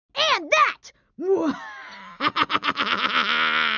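A voice making wordless sounds: two short grunts, another about one and a half seconds in, then a long, fast-pulsing, buzzing cry from just past the middle to the end.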